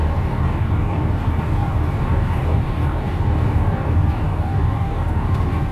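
Steady road noise inside a car's cabin while cruising at highway speed: a low, even rumble of tyres and engine with no sudden sounds.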